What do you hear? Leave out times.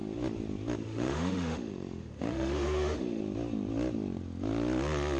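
Yamaha motocross bike's engine revving hard through laps of a dirt track, its pitch climbing and falling over and over as the throttle is opened and rolled off, with a few brief drops in loudness. Heard close up from a helmet-mounted camera.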